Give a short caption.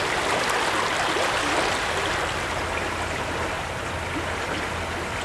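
Creek water running steadily over a rocky riffle.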